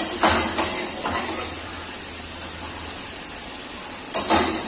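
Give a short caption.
A metal spoon clinking and scraping against cookware in several short bursts, over a steady hiss.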